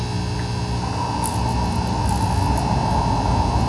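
Steady low electrical hum from the running high-voltage RF apparatus, with a few faint high crackles about one and a half seconds in.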